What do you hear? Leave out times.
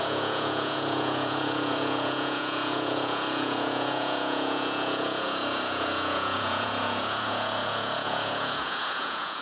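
Corded Ingco electric drill in a drill stand driving a 165 mm holesaw through a plywood board.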